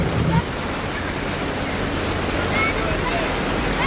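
Steady rush of wind and churning wake water behind a moving boat, with a low rumble that drops in level about half a second in.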